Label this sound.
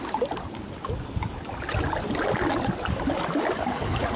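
ocean waves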